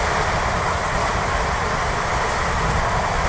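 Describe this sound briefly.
Indian Railways express passenger train running at speed, heard from the side of a coach: a loud, steady rumble of wheels on rail and rushing air.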